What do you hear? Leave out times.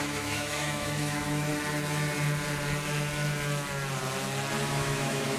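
Multirotor agricultural spray drone's propellers and motors running with a loud, steady hum of many pitches.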